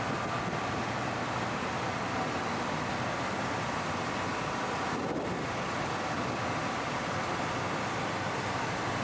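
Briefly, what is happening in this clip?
Slow boat's engine running steadily, under a constant rush of water foaming along the hull and wind on the microphone.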